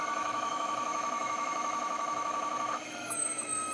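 Old hard drive on an Amiga 500's Dataflyer 500 controller running with a steady high whine that cuts off about three seconds in, leaving a faint, slightly falling tone. The noise is taken as a bad sign of the drive's condition.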